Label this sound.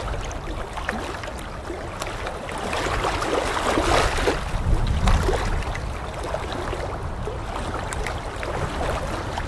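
water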